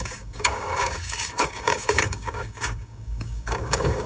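Handling noise as 4x6 thermal label stock is loaded into a Bixolon desktop thermal label printer: faint paper rustling and a few sharp light clicks from the printer's plastic parts.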